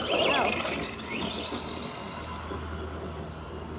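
Hobby-grade RC monster truck driving away, its motor giving a thin high whine that rises slowly in pitch as it speeds up, after a short louder burst about half a second in.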